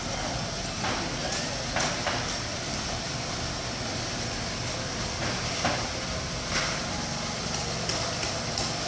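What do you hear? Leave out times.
Covered market ambience.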